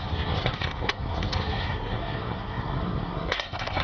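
Red Ryder lever-action BB gun being cocked and shot, heard as a few short sharp clicks and snaps, the loudest about a second in, over a steady low rumble.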